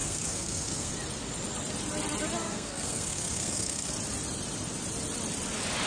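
Steady background hiss with a faint low buzz, and a brief swell of noise near the end.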